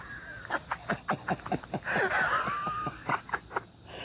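A cow crunching and chewing an apple it has trouble eating: a rapid run of short, sharp crunches, about four or five a second.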